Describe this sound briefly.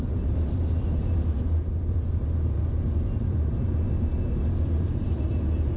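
Steady in-cabin rumble of a car being driven along the highway: low engine and tyre-on-road noise.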